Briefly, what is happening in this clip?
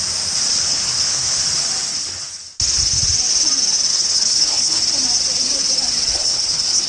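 A steady, shrill chorus of summer cicadas in the trees. It drops out and changes level abruptly several times.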